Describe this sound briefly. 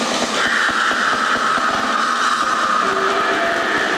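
Extreme metal band playing live at full volume: distorted guitars, drums and keyboards in one loud, continuous wall of sound.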